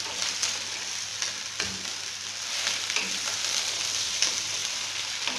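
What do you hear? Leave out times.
Sliced potatoes and onions sizzling in oil in a wok while a wooden spoon stirs and turns them, with scraping and occasional sharp knocks of the spoon against the pan.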